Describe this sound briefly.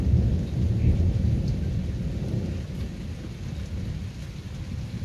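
A long peal of thunder rumbling low.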